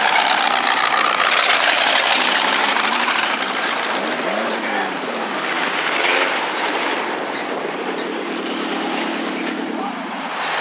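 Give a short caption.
A slow procession of demolition derby cars and pickup trucks towing derby cars on trailers driving past, with engines running and tyre noise on the pavement.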